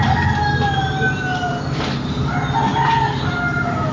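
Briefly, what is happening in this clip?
A rooster crowing.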